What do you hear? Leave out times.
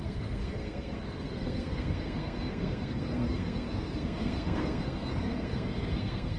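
Muffled rumble of a taxiing jet airliner, a Boeing 737, heard through terminal glass.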